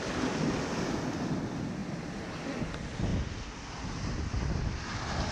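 Sea waves breaking and washing over a rocky shoreline, with wind buffeting the microphone.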